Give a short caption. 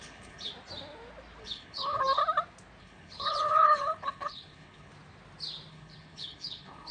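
Chickens feeding.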